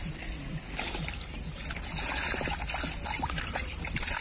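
Hands digging and groping through wet pond mud, with irregular small squelches and splats and a louder cluster of them shortly before the end.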